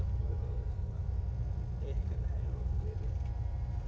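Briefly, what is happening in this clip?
Steady low rumble of a moving vehicle heard from inside its cabin.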